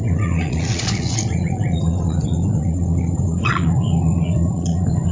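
Small birds chirping in short, scattered calls, with a brief noisy burst about half a second in, over a steady high whine and a low background rumble.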